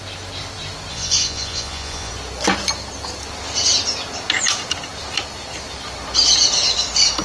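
Small birds chirping in short bursts several times. Between them come a few sharp metallic clicks and taps, the loudest about four and a half seconds in, as small parts are handled and fitted into the open gearbox casing.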